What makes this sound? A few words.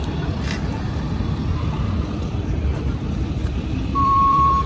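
tow truck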